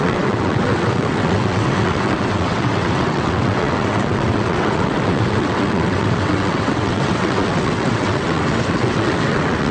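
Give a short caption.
Freight train of tank cars running past on the rails, a steady loud rush of wheels on track.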